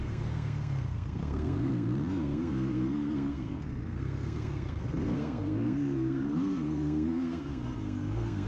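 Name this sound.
dirt bike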